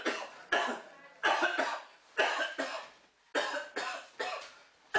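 A man coughing in a repeated fit, a string of about eight harsh coughs spaced roughly half a second to a second apart.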